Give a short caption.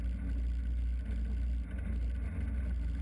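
Hobby stock race car's engine running loud inside the cockpit under a heavy low rumble, its revs rising and falling as the car is driven on the track.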